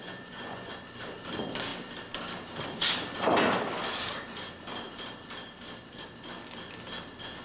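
Footfalls and a few knocks on a wrestling ring's mat over steady room hiss, the loudest knocks coming about three to three and a half seconds in.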